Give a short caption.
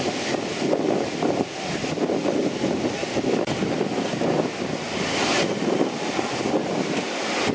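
Outdoor ambience: wind buffeting the microphone over a steady murmur of a crowd's voices.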